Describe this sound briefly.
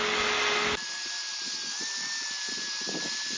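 Scattered clicks and knocks of handling.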